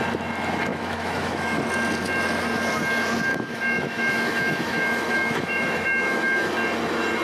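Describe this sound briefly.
Via Rail passenger train's stainless-steel Budd cars rolling steadily past, wheels clattering and clicking on the rails, with high steady whining tones sounding on and off over the rumble.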